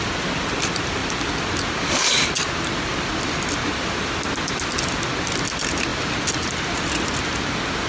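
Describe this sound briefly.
Small plastic-wrapped packet being torn open and handled.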